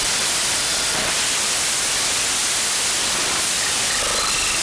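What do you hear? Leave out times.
Loud, steady hiss of static, like white noise, spread evenly from low to high pitch.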